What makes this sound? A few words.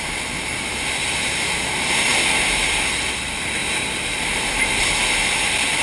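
ocean waves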